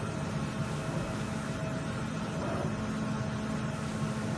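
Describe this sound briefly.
CNC flatbed cutting machine running while its cutting head travels along the gantry: a steady machine hum and whir with a few constant tones and no breaks.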